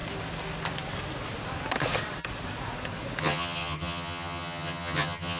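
Steady high-pitched insect drone, with three sharp clicks about one and a half, three and four and a half seconds in, the first the loudest.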